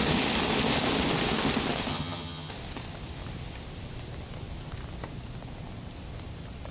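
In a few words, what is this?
falling branch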